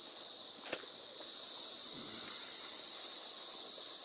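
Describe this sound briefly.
Steady high-pitched chorus of insects singing, with a few faint splashes and knocks from a leaf rake pulling algae through shallow pond water.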